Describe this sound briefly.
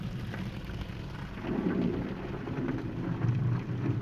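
Automatic car wash spraying water and foam onto a car's windscreen and body, heard from inside the cabin as a steady, muffled rushing that swells a couple of times.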